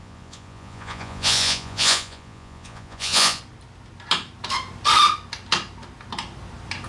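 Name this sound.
impact wrench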